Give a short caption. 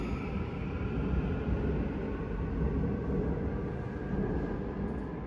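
Seoul Subway Line 2 electric train running alongside the platform with a steady low rumble.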